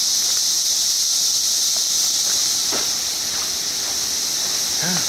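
Dense chorus of 17-year periodical cicadas: a constant high droning buzz that swells to a peak about one and a half seconds in and then eases off a little.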